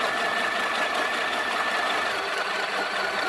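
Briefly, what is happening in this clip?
Mini sewing machine stitching a seam through fabric, running at a steady speed.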